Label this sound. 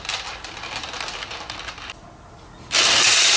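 marbles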